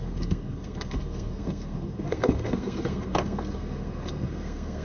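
An off-road 4x4's engine idling, heard from inside the cabin as a steady low hum, with scattered light clicks and knocks.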